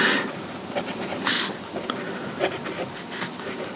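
A few faint, short scratches of a fineliner pen on sketchbook paper as small marks are drawn, the clearest about one and a half seconds in.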